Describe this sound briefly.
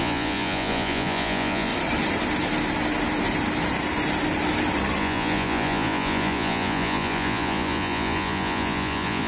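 John Deere combine harvester running steadily while cutting and threshing standing wheat: its engine and threshing machinery make a loud, continuous sound with a steady hum.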